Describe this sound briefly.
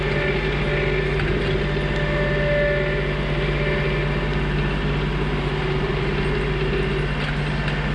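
A John Deere 2032R compact tractor's three-cylinder diesel engine runs steadily at constant speed, with a higher tone over it that comes and goes.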